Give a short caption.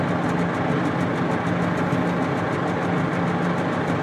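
Volvo A30C articulated hauler's diesel engine idling steadily, heard from inside the cab, with a constant low hum.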